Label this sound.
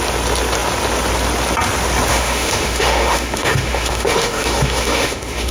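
frying pan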